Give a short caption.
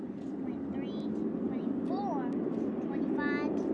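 A steady low engine rumble, like a passing vehicle, growing gradually louder, with short high-pitched voice sounds over it.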